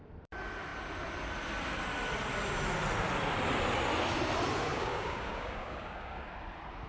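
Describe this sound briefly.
Jet2 Boeing 737 airliner passing low overhead on landing approach.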